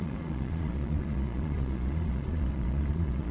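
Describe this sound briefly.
Kobelco SK200 excavator's diesel engine running under hydraulic load as it curls its bucket and folds its arm in.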